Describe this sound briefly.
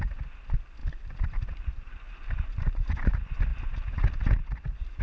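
Mountain bike descending a dirt singletrack.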